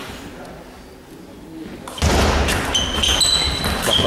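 Table tennis doubles rally: the ball clicking sharply back and forth off bats and table, several hits a second, starting about two seconds in after a quiet opening.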